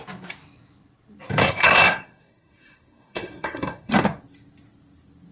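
Glass pot lid set onto a pot of boiling cabbage leaves, clattering against the metal rim in a few knocks and clinks, the loudest about two seconds in and more around four seconds.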